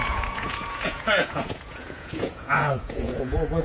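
A few short, scattered snatches of people's voices, quieter than the talk around them, over low knocks and rumble.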